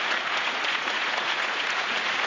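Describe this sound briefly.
Audience applauding steadily, a dense, even clapping that holds at one level throughout.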